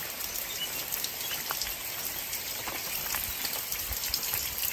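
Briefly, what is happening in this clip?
Steady rain falling on wet stone paving.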